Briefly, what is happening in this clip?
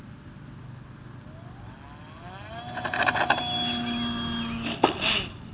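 RC model airplane's motor and propeller spooling up with a rising whine.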